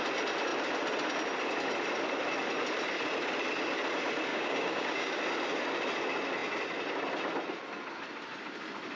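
Rail cars rolling on track: a loud, steady clattering rumble that eases a little about seven and a half seconds in.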